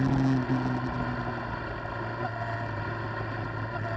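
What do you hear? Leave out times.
Motorcycle engine running on the move, heard from the bike.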